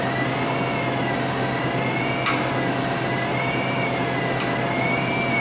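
Geared electric linear actuator (100 mm travel, 210:1 gear ratio) running steadily with a high, slightly wavering whine as it raises an RC dump truck's bed under a 10-pound steel weight: it struggles but keeps lifting. A faint tick about two and a half seconds in and another later on.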